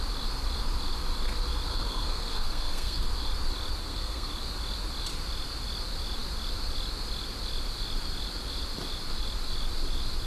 의암2터널 Uiham No.2 tunnel 150m
Daybreak visit to a decommissioned train tunnel outside Chuncheon...single track, 150 meter length section of tunnel, slight curve...fairly low resonance inside the tunnel, some interior sounds as well as sound entering from two ends...